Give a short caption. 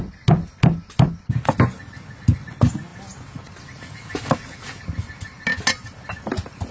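Stone pestle pounding red chillies and garlic in a stone mortar.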